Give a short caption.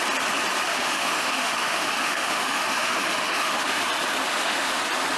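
Shallow creek water spilling over a small drop into a pool.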